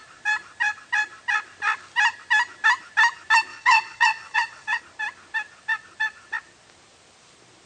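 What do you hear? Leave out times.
A wild turkey yelping.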